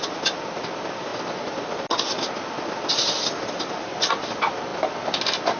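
Scattered light clicks and taps of hard plastic as a 3D-printed antenna cover and base plate are handled and pressed together, the sharpest click about two seconds in and a quick cluster near the end, with a short rustle a little past halfway.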